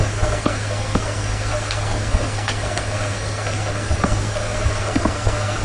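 Computer mouse clicking, a few sharp clicks at irregular intervals, over a steady low electrical hum.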